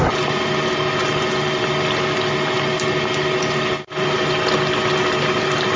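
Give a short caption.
Thick beef curry simmering and bubbling in a pot while it is stirred with a wooden spatula, with a faint steady hum underneath.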